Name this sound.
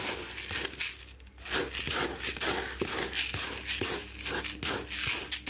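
pouring kibble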